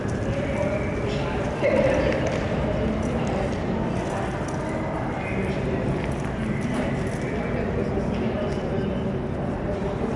Uni, Salzburg, Österreich - In einem Torbogen
Stimmen, Schritte, Passage eines Velos. Jemand telefoniert.